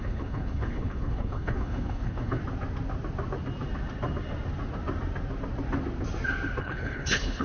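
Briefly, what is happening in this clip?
Running escalator: a steady low rumble from its drive and moving steps.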